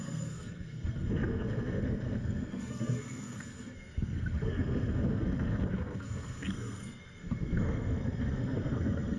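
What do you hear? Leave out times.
Scuba diver breathing through a regulator underwater.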